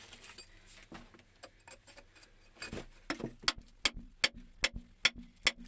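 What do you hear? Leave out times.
Hammer striking a steel chisel set into a rock wall, sharp metallic taps.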